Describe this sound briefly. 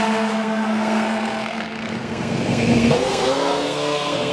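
Mopar muscle cars at the drag strip: engines idle and blip in a low rumble.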